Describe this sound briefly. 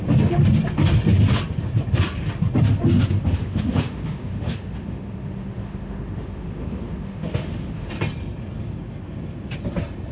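Passenger express train wheels clattering over rail joints as the train pulls out of a station, heard from an open coach doorway.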